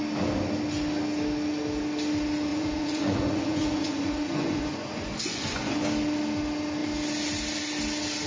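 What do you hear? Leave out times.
Cable tray roll-forming line running.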